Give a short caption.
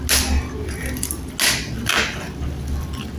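Close-up chewing and biting of raw papaya leaves.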